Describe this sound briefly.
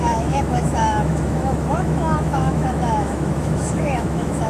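Airliner cabin noise: a steady low drone with no change in level, under indistinct, muffled voices of nearby passengers.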